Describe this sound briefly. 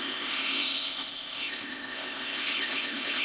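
DeWalt cordless drill driving a small abrasive grinding point, gouging out a crack in a cast-iron stove panel to prepare it for brazing. A steady motor hum runs under a scratchy grinding that comes and goes as the stone bears on the iron.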